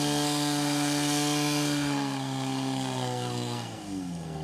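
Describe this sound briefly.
Portable fire pump's engine idling.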